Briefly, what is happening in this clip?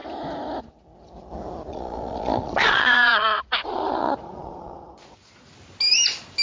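Animal calls.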